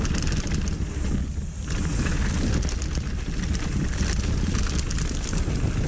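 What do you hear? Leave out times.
Wind buffeting a helmet-mounted action camera's microphone during a fast mountain-bike descent on a dirt trail. Tyres rumble and the bike knocks and rattles over the rough ground throughout.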